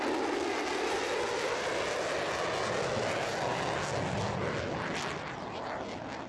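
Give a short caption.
Lockheed Martin F-35 Lightning II's Pratt & Whitney F135 jet engine passing in a display flypast.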